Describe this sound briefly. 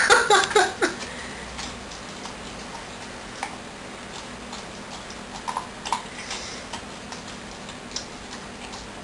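A dog licking and smacking at sticky peanut butter, making wet tongue-and-mouth clicks at irregular intervals.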